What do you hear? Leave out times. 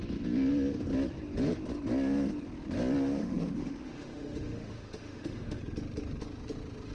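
Dirt bike engine running as the bike is ridden along a trail.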